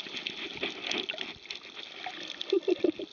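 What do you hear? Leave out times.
Underwater noise picked up by a submerged camera: a steady watery hiss with many scattered clicks and crackles.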